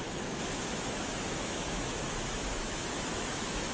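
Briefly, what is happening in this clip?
Steady rush of river rapids, white water pouring over rock shoals, with wind buffeting the microphone.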